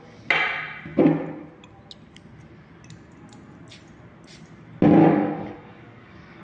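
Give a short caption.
A glass perfume bottle and its plastic cap being handled and set down on a wooden desk.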